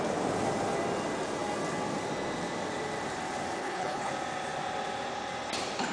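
Automatic pallet stretch wrapping machine running, its turntable drive giving a steady mechanical hum with a faint whine. Two sharp clacks near the end.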